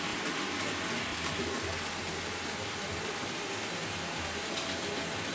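Model electric locomotive of the old German type (Altbau E-Lok) with its passenger coaches running along the layout's track: a steady whir and rumble of the small motor and rolling wheels.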